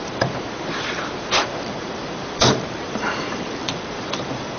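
Small metal clicks and taps of a hand tool and fingers on the machine screws and bearing cap of a Kleinschmidt TT-98 teletype frame, as the bearing cap's screws are being taken out. About six separate clicks, the loudest one about halfway through, with faint scraping between them.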